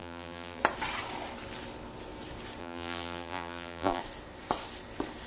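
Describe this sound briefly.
Spatula mixing a thick, coarse chana dal pakoda dough in a stainless steel bowl: soft scraping and squishing of the dough, with a few sharp clicks of the spatula against the bowl at irregular moments.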